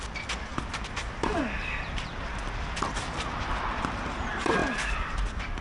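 Tennis rally: sharp racket strikes on the ball about every second and a half, with fainter ball bounces between them. The loudest hit comes a little past four seconds in.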